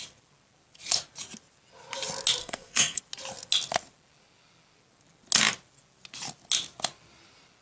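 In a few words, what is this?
desoldering pump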